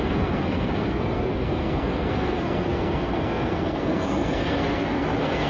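Metro train running through an underground station: a steady, loud rumble of wheels on rail with a faint hum, and a short rattle of higher noise about five and a half seconds in.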